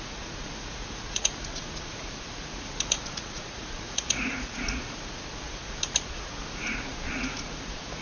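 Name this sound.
computer mouse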